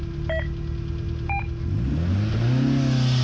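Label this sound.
race car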